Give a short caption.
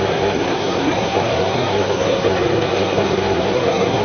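A portable band sawmill running: its engine hums steadily while the band blade cuts along a log.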